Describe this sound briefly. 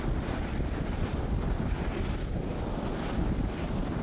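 Strong wind buffeting the microphone, a steady rumbling roar, with surf from the sea washing behind it.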